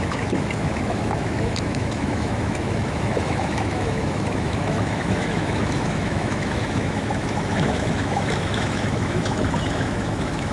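Water swishing and trickling along the hull of a small motorboat under way, with the low steady hum of its Yamaha outboard motor underneath and a few faint ticks.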